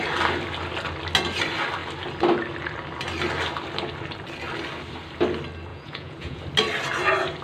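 Spatula stirring pieces of rohu fish through thick curry gravy in a metal kadai: irregular scraping strokes against the pan about every second, over the low sizzle of the simmering gravy.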